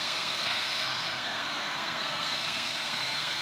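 Morbidelli Author 744S CNC machining center running: a loud, steady machine noise with a high whine and a rush of air. There is a brief tick near the end.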